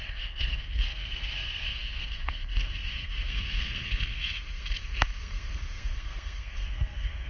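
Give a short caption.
Wind buffeting the camera's microphone: a gusty low rumble with a steady hiss over it. There is one sharp click late on.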